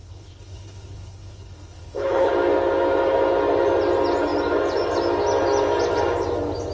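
Train horn sounding one long chord blast of several notes, starting suddenly about two seconds in and held for about five seconds. Under it runs the steady low rumble of the train.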